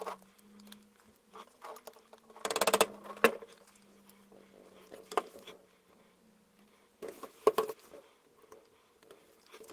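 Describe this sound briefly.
Hand-held stick blender running in a bowl of cold process soap batter, first in a stuttering run of short pulses.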